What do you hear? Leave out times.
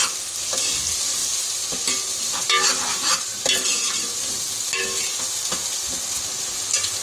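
Sliced onions and freshly added ginger-garlic paste sizzling steadily in hot oil in a metal pot, stirred with a steel ladle that knocks and scrapes against the pot.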